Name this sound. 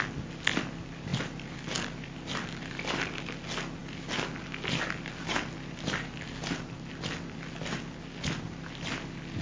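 footsteps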